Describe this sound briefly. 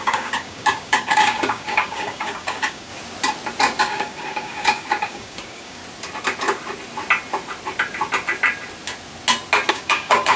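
Small screwdriver driving the little screws of a lathe's power switch back into place: a run of light, irregular clicks and ticks.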